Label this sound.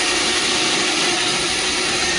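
hair dryer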